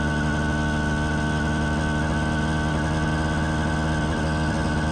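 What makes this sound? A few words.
bicycle engine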